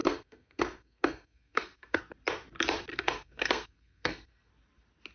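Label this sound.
cosmetic bottles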